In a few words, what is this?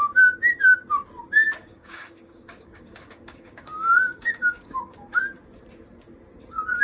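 parrot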